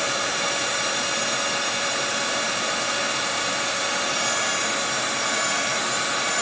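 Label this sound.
rushing noise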